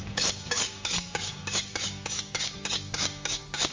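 Chef's knife blade being honed on a steel sharpening rod: about a dozen quick scraping strokes of metal on metal, roughly four a second.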